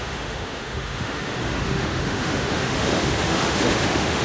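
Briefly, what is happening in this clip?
Sea surf breaking over concrete wave-breaker blocks and washing up a pebble beach. The rush of water swells and eases several times as successive waves come in.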